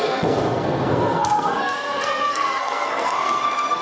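One heavy thud of a wrestler's body hitting the wrestling ring's mat about half a second in, with a short boom from the ring. Crowd voices and shouts carry on around it.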